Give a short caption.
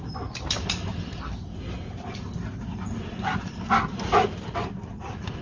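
Russian Black Terrier puppy giving short yelps while it plays.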